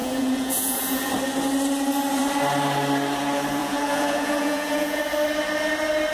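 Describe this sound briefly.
Budd/Mafersa Série 1100 electric multiple unit pulling away, its traction motors whining and rising slowly in pitch as it gathers speed, over steady wheel-on-rail rumble. A few sharp clicks come from the wheels running over the track.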